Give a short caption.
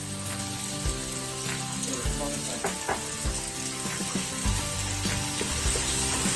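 Garlic, ginger and onion sizzling as they sauté in a metal pan, with a spatula scraping and tapping against the pan as they are stirred.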